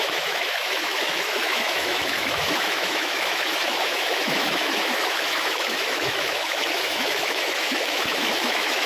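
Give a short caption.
Fast-flowing river rushing steadily.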